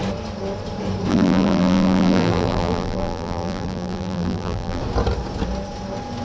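Concrete brick-making machinery running: electric motors humming steadily as the conveyor and pan mixer run, with the mixer's paddles churning and rattling the damp cement mix. The hum swells louder for about a second, starting about a second in.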